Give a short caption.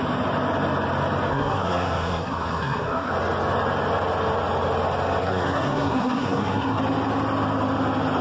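Car engine running under load from inside the cabin as the car climbs a gravel road, with steady road noise.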